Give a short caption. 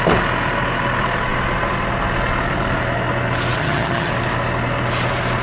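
Yanmar AW82GV combine harvester's diesel engine running at a steady speed, a level hum with no revving.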